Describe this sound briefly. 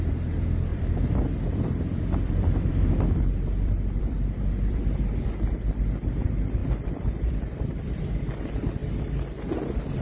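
Heavy low rumble of a moving vehicle on a wet road, with wind buffeting the microphone and occasional knocks.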